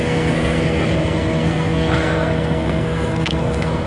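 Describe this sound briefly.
Motorboat engine running with a steady, even hum as the boat tows an air mattress on a line.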